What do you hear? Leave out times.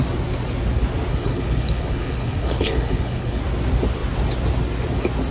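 Close-miked chewing of a frozen cream-filled milk bun.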